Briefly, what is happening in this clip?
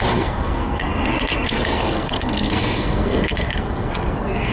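Wind buffeting the microphone in a constant low rumble, with rustling and scattered sharp clicks from handling gear close to the microphone.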